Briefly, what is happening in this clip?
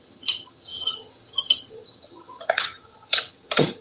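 Metal measuring spoon clicking and tapping against a glass spice jar and glass mixing bowl while measuring out salt.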